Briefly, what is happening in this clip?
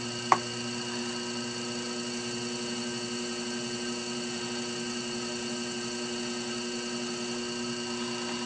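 Electric potter's wheel spinning with a steady motor hum.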